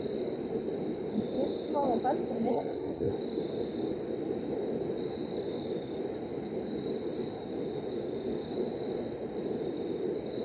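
Evening insect chorus, a steady high-pitched drone, with a brief cluster of short rising chirps about two seconds in.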